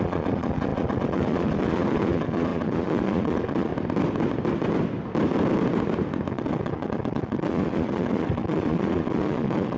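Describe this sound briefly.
A 100-shot 30 mm fireworks cake firing in a rapid, unbroken barrage of launches and shell bursts.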